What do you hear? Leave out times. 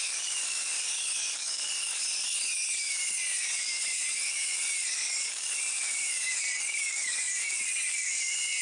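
Neighbour from Hell 1492-shot barrage firework firing a dense, continuous stream of screeching missiles, their many overlapping whistles wavering in pitch.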